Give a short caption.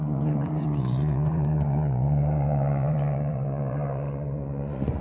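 Helicopter flying overhead.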